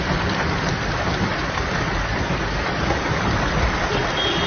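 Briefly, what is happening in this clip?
Heavy rain and floodwater rushing through a street, a loud, dense, steady wash of noise.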